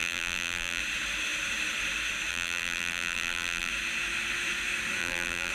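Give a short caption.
Motorcycle riding at steady road speed: a constant rush of wind over the camera microphone, with the engine's drone underneath, its pitch drifting slowly up and down with speed.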